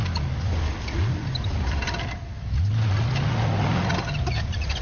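Dodge Ram pickup engines running under load as one truck pulls the other on a tow strap through snow. The engine pitch rises about a second in, then climbs again near three seconds and holds higher for about a second and a half.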